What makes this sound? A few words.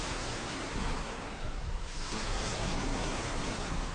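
waves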